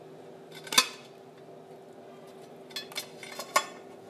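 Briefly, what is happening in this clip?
Glass plates clinking and tapping against each other and against a steel plate as they are handled and fitted together into a wedge.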